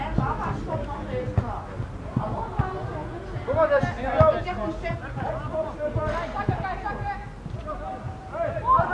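Players shouting to each other on an outdoor football pitch, the calls coming in short bursts, with a few sharp knocks of the ball being kicked, one right at the start.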